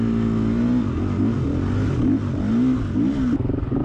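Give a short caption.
Gas Gas 350 dirt bike's single-cylinder four-stroke engine running on a rough trail.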